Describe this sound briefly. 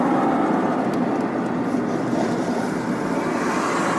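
Steady road and wind noise of a car driving at highway speed, heard inside the cabin: an even rush with no distinct bangs or impacts.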